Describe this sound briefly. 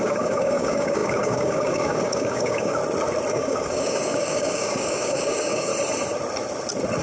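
A scuba diver breathing through a regulator underwater: a hissing inhale.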